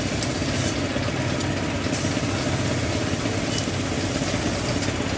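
An engine running steadily at idle, a continuous low hum, with a few faint clicks.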